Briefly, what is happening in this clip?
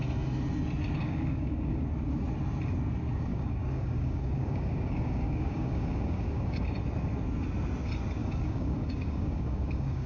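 Race car's engine running hard, heard on board a WISSOTA Hornet dirt-track car.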